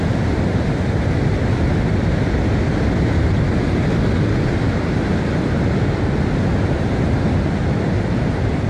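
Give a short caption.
Steady surf of sea waves washing on a rocky shore, a constant low rush with some wind on the microphone.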